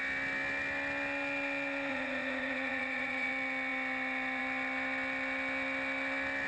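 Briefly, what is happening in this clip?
Radical SR3 race car's engine running hard, heard from on board.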